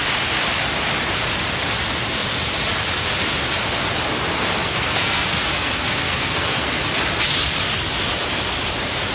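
Steady roar of rushing seawater, a tsunami surge, an even noise with a heavy low rumble.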